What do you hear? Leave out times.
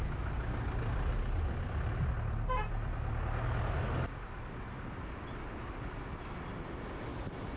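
Engine, road and wind noise from a car driving along a highway.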